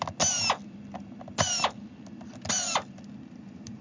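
T15 Torx driver backing out screws from a robot vacuum's plastic base: short whirring bursts about a second apart, each rising slightly in pitch.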